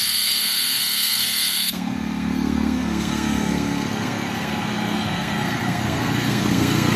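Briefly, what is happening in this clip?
Compressed air hissing steadily through a homemade pneumatic tyre bead breaker as its cylinder drives a shoe against a tractor tyre's bead.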